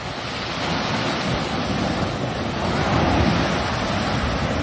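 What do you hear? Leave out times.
Sea surf breaking and washing up the shore.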